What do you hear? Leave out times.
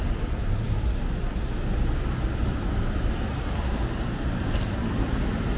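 Steady low rumble of city street traffic, with a few faint clicks scattered through it.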